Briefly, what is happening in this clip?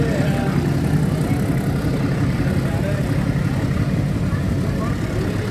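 Meter-gauge passenger train pulling away and picking up speed, heard from a coach window: the YDM4 diesel locomotive's engine working under acceleration ahead, mixed with the steady running rumble of the coaches.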